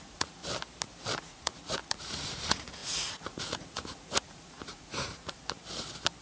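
Pen tip scratching on paper as Chinese characters are written stroke by stroke: quiet short scratches and light ticks with brief pauses between strokes, and a longer scratch about two and a half seconds in.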